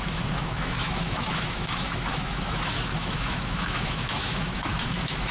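Cabbage leaves and frankfurter pieces sizzling in a frying pan as they are stir-fried with chopsticks, with scattered sharp clicks as the food is turned.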